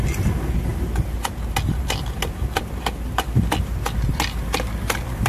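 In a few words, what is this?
knife on shell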